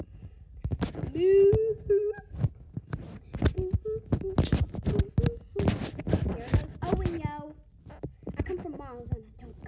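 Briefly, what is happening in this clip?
Children's voices calling out in snatches over a busy stream of thumps and knocks from running feet, jumping and the handheld camera being jostled.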